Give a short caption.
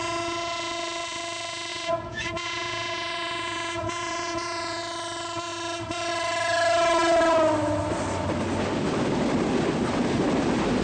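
Diesel locomotive air horn sounding a long blast.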